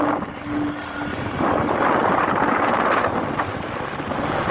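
Wind rushing over the microphone of a moving motorbike, with the bike running underneath. A steady hum comes and goes in short pulses during the first second or so.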